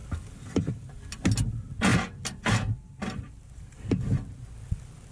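Handling noises of camping gear being worked on by hand: irregular knocks, scrapes and rustles, the loudest a pair of sharp knocks between one and a half and two and a half seconds in.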